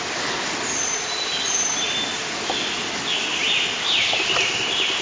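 Several songbirds singing: short, high, thin whistled notes and bursts of quick chirps, repeating every second or so over a steady hiss.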